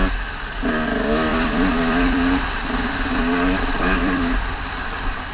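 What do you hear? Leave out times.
KTM dirt bike engine revving up and down in repeated throttle bursts as it rides a muddy, snowy trail, with a steady low rumble underneath.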